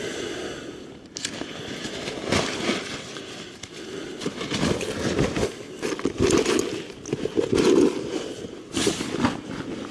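Irregular rustling and crinkling of something being handled, broken by scattered sharp clicks and knocks that are loudest about two-thirds of the way through.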